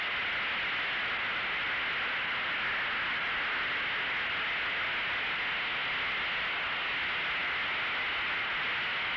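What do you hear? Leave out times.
Steady, loud rush of airflow over a camera mounted on a flying RC model plane, with the faint even hum of its motor and propeller under the noise.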